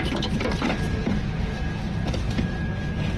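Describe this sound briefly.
Scattered sharp clicks and light metallic taps of hands and tools working on parts around a car engine's alternator, over a low steady rumble.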